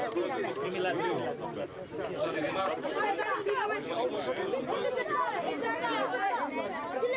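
A man giving a speech in Greek through a public-address microphone.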